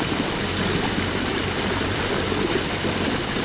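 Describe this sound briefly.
Boat under way on open water: a steady motor hum under the rush of water along the hull and wind buffeting the microphone.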